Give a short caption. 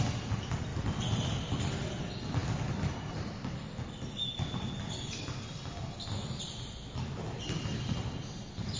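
Many basketballs dribbled at once on an indoor court, a dense, continuous patter of overlapping bounces echoing in a large gym, with short high squeaks scattered through it.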